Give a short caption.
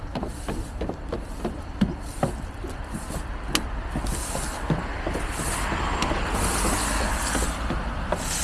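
City street traffic.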